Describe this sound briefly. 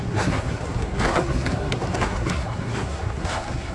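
Wind buffeting the microphone, over choppy water slapping against a small aluminum boat's hull.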